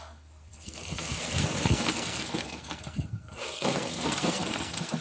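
Wet concrete poured from a bucket into a wooden column form, the gravelly mix sliding and rattling down inside the boards in two gritty rushes.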